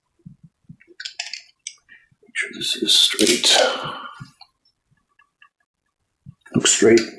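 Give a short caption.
Small metal tools and rifle parts being handled while the barrel retention screws are torqued.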